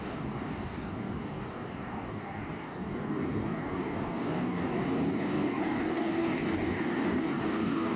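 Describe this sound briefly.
Fire engine's diesel engine running at idle.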